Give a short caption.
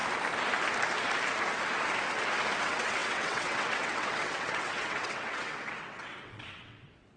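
A concert audience applauding after a solo piano piece ends.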